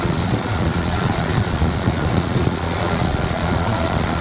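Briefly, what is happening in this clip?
Stormy wind buffeting the microphone in gusts, over a steady rushing hiss.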